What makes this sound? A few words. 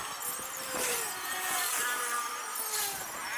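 vehicle engine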